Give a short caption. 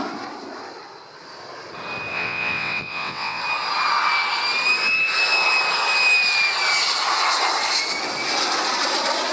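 Lockheed Martin F-35A's single Pratt & Whitney F135 turbofan on a low, gear-down approach: jet roar with a steady high-pitched whine, and a swishing, phasing sweep as it passes overhead.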